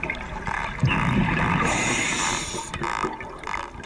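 Underwater sound of a scuba diver breathing through a regulator: a hissing breath with bubbling, loudest from about a second in until nearly three seconds.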